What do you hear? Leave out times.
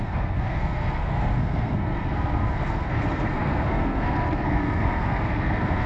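Steady wind rush over the microphone of a camera riding on a road bicycle at race speed.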